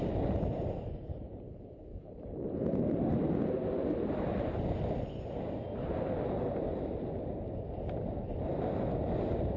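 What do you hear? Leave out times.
Wind buffeting a camera microphone in flight on a tandem paraglider.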